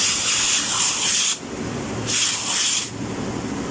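Aerosol can of foam computer and keyboard cleaner spraying onto keyboard keys. The hiss stops about one and a half seconds in, and a second short burst follows just before the three-second mark.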